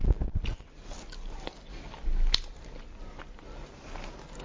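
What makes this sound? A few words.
chewing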